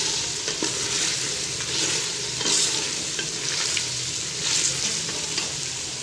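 Beef trotter broth boiling hard in an open aluminium pressure cooker, bubbling and sizzling with irregular crackles and pops as the last of the water cooks off.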